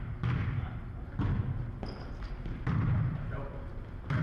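A volleyball being bounced and struck in a large gymnasium: four sharp smacks, each echoing off the hall's walls, the loudest about three seconds in.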